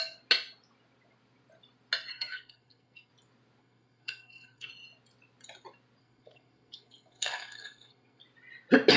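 Mouth sounds of eating, with a metal fork clinking against a glass bowl: scattered short clicks and wet smacks. A loud throat noise comes near the end.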